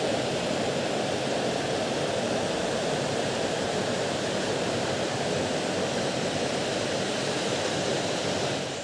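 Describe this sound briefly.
River water rushing over rocky rapids.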